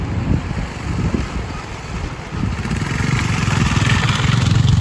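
A motorcycle engine running as the bike rides toward and past, getting louder from about three seconds in.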